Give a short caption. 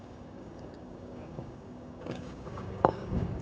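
White ceramic plates being set down on a wooden board.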